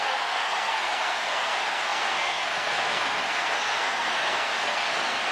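Large stadium crowd cheering, a steady loud wash of many voices, in response to the home team recovering a fumble.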